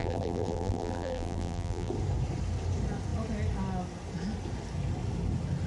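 Artificial rain from overhead sprinklers falling, a steady rushing noise over a low rumble, with scattered voices.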